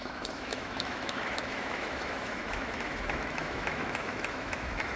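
Audience applauding, many hands clapping in a steady patter with some sharper single claps standing out.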